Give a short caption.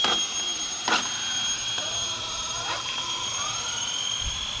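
High-pitched whine of an Arrma Felony RC car's brushless electric motor and drivetrain.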